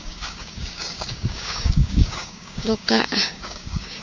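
Footsteps on a grassy path between rice paddies, with irregular low rumbling thumps on the microphone; a voice speaks briefly near the end.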